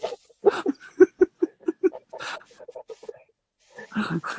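A man laughing, a quick run of short ha-ha pulses, then a brief pause and more laughter near the end.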